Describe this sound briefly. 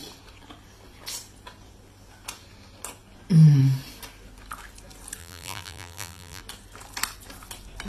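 Close-miked chewing and wet mouth smacks of a person eating a seafood boil by hand, with scattered small clicks and smacks throughout.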